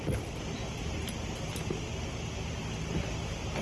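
A rider dismounting from a saddled horse: one dull thump about a quarter of a second in, then a soft click near the middle, over a faint steady outdoor background hiss.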